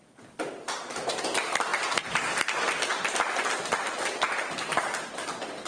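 Audience applauding. It starts abruptly about half a second in and dies down near the end.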